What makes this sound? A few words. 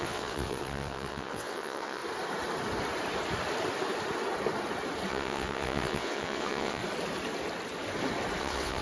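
water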